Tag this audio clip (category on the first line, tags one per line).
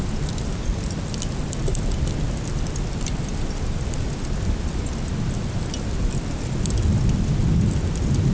Soundscapes > Nature
crackle
burning